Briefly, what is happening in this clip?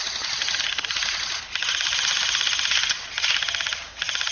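Airsoft electric guns firing on full auto: a rapid, dry ticking rattle in long bursts with short pauses between them.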